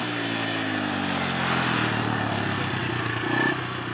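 Small Suzuki youth quad (ATV) engine running under a child rider. Its pitch drops over the first second as the throttle eases, then it runs fairly steadily. A brief louder knock comes about three and a half seconds in.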